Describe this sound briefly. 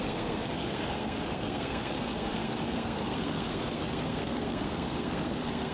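Engine and propeller of a giant-scale RC Piper Cub running steadily at flying speed, heard from a camera mounted on the airframe, with heavy wind rush over the microphone. The engine note holds nearly level, wavering only slightly.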